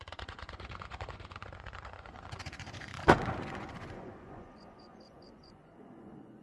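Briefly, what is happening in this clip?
Fireworks barrage.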